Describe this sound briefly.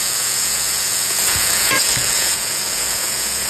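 Smashed beef burger patties frying in oil in a hot stainless steel skillet.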